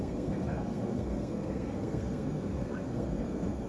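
Tabletop gas burner running under a pot of miso broth, a low steady rush of the flame as the broth heats. Faint voices sound behind it.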